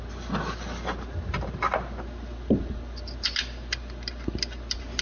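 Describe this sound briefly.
Scattered light clicks and taps of plastic parts as an ignition coil is pushed back into its spark plug well and the wiring harness around it is handled.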